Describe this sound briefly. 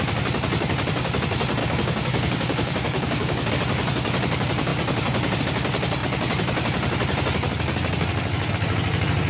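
Large band sawmill cutting a teak log: steady loud machine noise with a rapid rattle.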